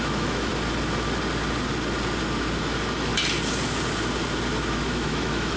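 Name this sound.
kitchen noise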